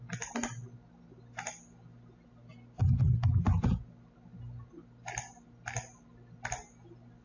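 Computer keyboard typing: a quick run of about five keystrokes about three seconds in, entering a length value, with single clicks scattered before and after.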